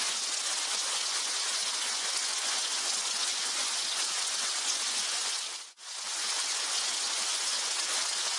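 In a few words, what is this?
rain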